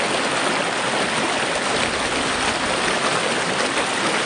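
Water of a small rocky river at low flow running over stones: a steady, even rush.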